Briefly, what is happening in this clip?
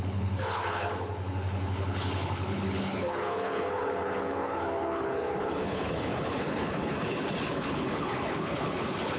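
Norfolk Southern EMD SD40-2 diesel locomotive approaching, its 16-cylinder two-stroke engine drone growing louder, sounding its multi-chime air horn in four blasts: long, long, short, long, the standard grade-crossing signal.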